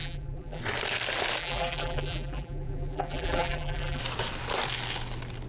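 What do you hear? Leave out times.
Food wrappers and packaging being crinkled and torn open by hand: irregular crackling and rustling.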